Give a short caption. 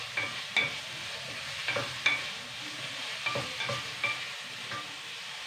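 Chicken pieces sizzling as they fry in a stainless steel pan, stirred with a wooden spatula that knocks against the pan in a dozen or so short, ringing clacks.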